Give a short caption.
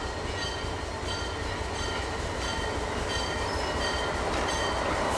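Diesel locomotive and passenger coaches rolling slowly past close by: a steady low engine rumble with regular clicks from the wheels over rail joints.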